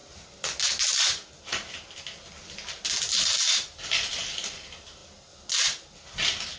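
A bundle of dry spaghetti snapped by hand into short lengths. The strands break with sharp cracks that come in about five separate bursts, with quiet gaps between them.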